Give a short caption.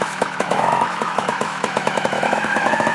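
Trials motorcycle engine running at low revs with a rapid, uneven popping.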